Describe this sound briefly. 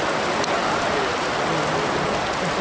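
Heavy rain falling steadily, a dense even hiss.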